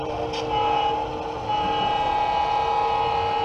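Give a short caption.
HO-scale model diesel locomotive's horn sounding the grade-crossing pattern: two long blasts, a short one.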